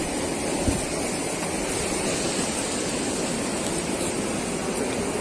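Steady outdoor background noise: an even hiss with a constant high-pitched band running through it, and one faint soft knock about half a second in.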